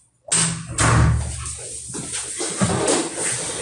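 A door pushed shut: a sharp knock about half a second in, then a louder slam half a second later, followed by softer shuffling and a dull thud.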